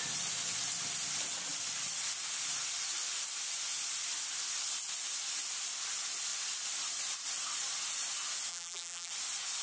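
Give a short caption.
Prepared spice masala sizzling in hot oil in a kadhai, a steady hiss.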